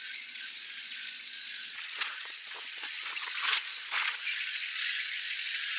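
Footsteps on a dirt and gravel road, heard as a few short scuffs about halfway through, under a steady high-pitched hiss of summer insects that grows louder for a second or so from about one and a half seconds in.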